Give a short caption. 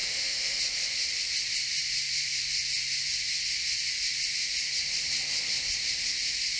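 Cicadas droning in a steady, high, fast-pulsing buzz.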